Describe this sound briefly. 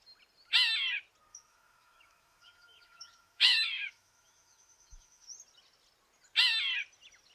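A cacique (the 'tecelão') singing: three phrases of quick rising and sweeping notes.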